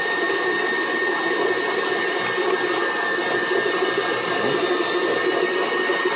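KitchenAid Artisan stand mixer running at high speed, its dough hook beating cooked taro into a thick poi paste: a steady motor whine over the churning of the paste. Near the end the motor is switched off and winds down.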